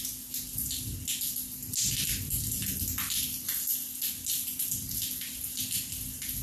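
Raindrops and drips tapping irregularly on a nearby surface: sharp little ticks several times a second, with a louder one about two seconds in. A low rumble and a faint steady hum sit underneath.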